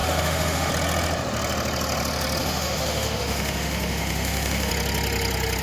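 Diesel tractor engines idling steadily, with a held whine that drifts slowly lower in pitch.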